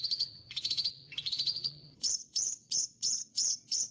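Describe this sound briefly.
Songbird recordings spliced together with abrupt cuts: harsh, rapid rolling trills and rattles.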